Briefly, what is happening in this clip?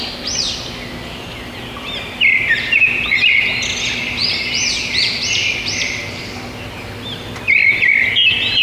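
Songbirds chirping in quick bursts of high notes.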